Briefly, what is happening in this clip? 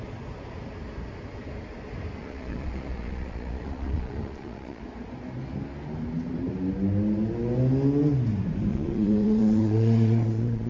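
Street traffic with a motor vehicle accelerating nearby.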